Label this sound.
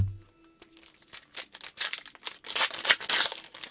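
wrapper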